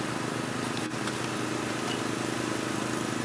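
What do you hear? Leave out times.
A small engine running steadily, a low, even drone with a fast pulse.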